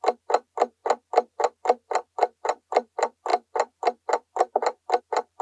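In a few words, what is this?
clock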